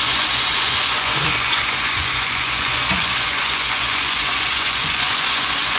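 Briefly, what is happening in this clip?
Pieces of grouse meat frying in oil in a hot cast-iron skillet: a steady sizzling hiss.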